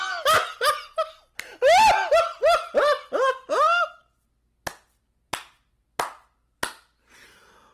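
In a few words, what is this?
laughter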